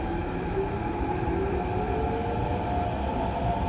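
Kawasaki-CRRC Qingdao Sifang CT251 metro train heard from inside the car as it runs through a tunnel: a steady rumble of wheels on rail, with a whine that rises slowly in pitch as the train accelerates.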